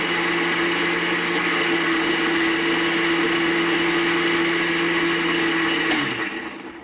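Electric mixer grinder's motor running at full speed with a steady whine, grinding coriander and a little water into a wet chutney paste in a small stainless-steel jar. About five and a half seconds in it is switched off, and its whine drops in pitch and fades as the motor spins down.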